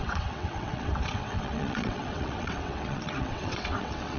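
Metal spoon clinking against a small ceramic bowl while stirring a thick dipping sauce: a handful of light, irregular clinks over a low steady background rumble.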